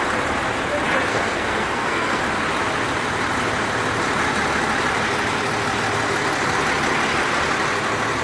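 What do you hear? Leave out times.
Tatra 162 prototype truck's diesel engine idling steadily.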